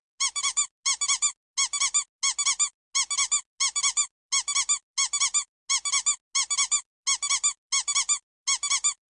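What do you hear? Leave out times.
Squeaky toy squeezed over and over, giving shrill squeaks in quick pairs that repeat at a steady, even pace.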